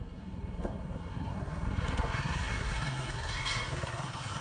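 Motorcycle engine running at a steady low beat while riding, getting louder about two seconds in.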